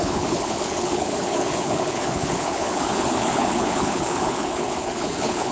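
Seawater washing steadily against the shore at night.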